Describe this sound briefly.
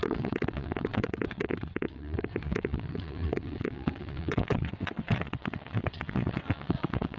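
Wind rushing over a phone microphone carried on a moving bicycle, with many sharp knocks and rattles as the phone and bike bump along the road.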